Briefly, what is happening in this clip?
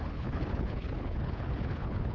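Racing engines running on a circuit over a steady low rumble, their pitch rising and falling slowly as they accelerate, brake and pass.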